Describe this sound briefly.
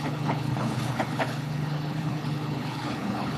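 A steady low mechanical hum, as of a running motor.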